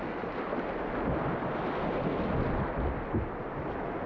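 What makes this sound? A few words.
river rapids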